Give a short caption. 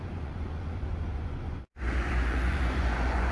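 Steady outdoor rumble with a low, engine-like hum under a noisy hiss.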